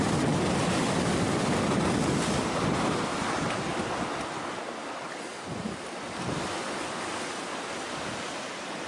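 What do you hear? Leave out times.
Wind buffeting the microphone over the wash of choppy sea, rising and falling in gusts.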